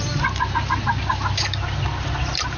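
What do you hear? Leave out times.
A hen clucking.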